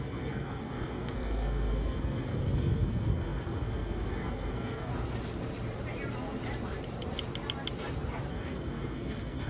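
Steady low rumble with faint voices in the background, and a quick run of light clicks about seven seconds in.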